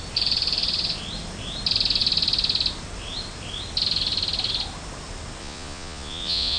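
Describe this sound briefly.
An animal calling.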